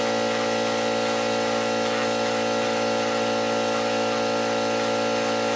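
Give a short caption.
Dremel rotary tool running at steady speed, a constant whine, its sanding drum grinding down the clear epoxy coat on a wooden board to cut out an air-bubble flaw.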